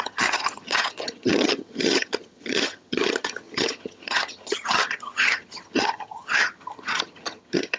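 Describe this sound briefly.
Dry chunks of edible clay being bitten and chewed: a dense run of brittle crunches throughout.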